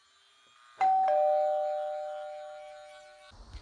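Two-note ding-dong chime like a doorbell: a higher note struck about a second in, then a lower one just after. Both ring out and fade, then cut off abruptly near the end.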